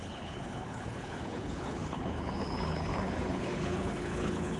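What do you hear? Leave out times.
Street traffic noise.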